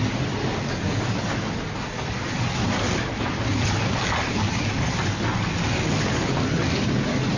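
Scalextric slot cars running around the track, a steady whir of their small electric motors and tyres on the track, swelling briefly about three and a half seconds in as cars pass close.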